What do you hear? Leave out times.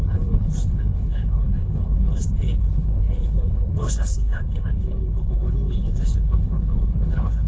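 Steady low rumble of a car driving, heard from inside the cabin, with a man talking over it.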